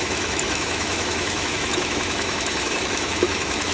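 Kia Forte LX's engine idling steadily while it warms up so the freshly changed automatic transmission fluid can be brought to temperature for the level check. A single brief tick sounds about three and a half seconds in.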